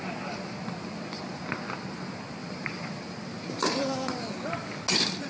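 Tennis practice serves: a racket strikes a tennis ball about three and a half seconds in, and about a second and a half later comes a louder, sharper smack of the ball landing. Lighter ball taps come before and after.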